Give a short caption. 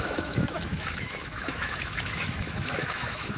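Oars of an inflatable raft dipping and splashing in the water beside the boat.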